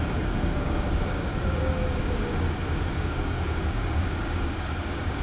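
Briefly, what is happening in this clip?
Steady road and tyre rumble inside the cabin of a moving Jaguar I-Pace electric car, with no engine note.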